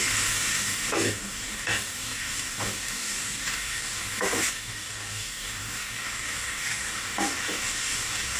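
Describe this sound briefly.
A wooden spatula stirs and scrapes a shrimp, chicken and shredded cabbage filling being stir-fried in a frying pan, knocking against the pan at irregular moments over a steady faint sizzle.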